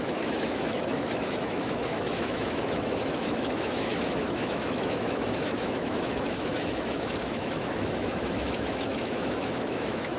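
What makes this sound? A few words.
rain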